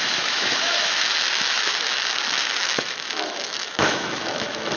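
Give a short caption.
Aerial fireworks.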